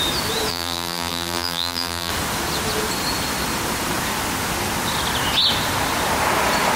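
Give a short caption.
Small birds giving short high chirps.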